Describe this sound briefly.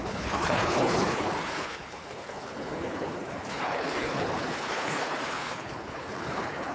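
Sea waves washing onto a shore.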